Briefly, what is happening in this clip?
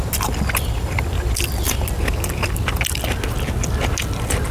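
A man chewing and biting grilled Isan sausages up close, with wet smacks and sharp clicks of the mouth scattered throughout over a steady low rumble.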